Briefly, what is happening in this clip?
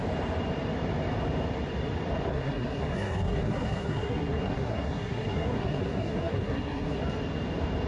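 Mumbai Metro MRS-1 train (BEML stock) running steadily, heard from inside the passenger car: an even rumble of wheels on track, with a faint constant high-pitched whine.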